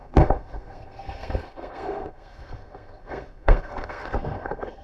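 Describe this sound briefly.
A tall cardboard box being handled and opened.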